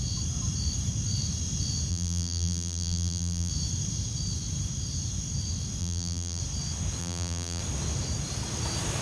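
Crickets chirping in an even rhythm, about three chirps a second, over a steady low rumble.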